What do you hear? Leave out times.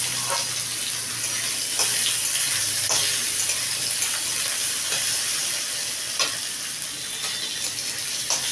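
Cubed potatoes frying in hot oil in a steel kadai, sizzling steadily, with a metal spatula scraping and knocking against the pan now and then as they are stirred.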